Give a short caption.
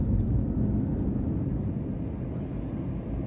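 Airliner cabin noise.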